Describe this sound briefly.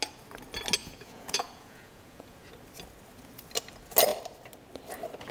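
Metal parts of a wood boiler's damper and stepper-motor assembly clinking and knocking as they are handled and fitted together, with irregular sharp clicks throughout.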